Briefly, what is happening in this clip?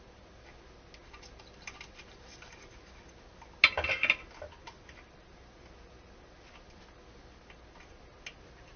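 Small clicks and taps of hand tools working on a valve radio chassis while a capacitor is being removed.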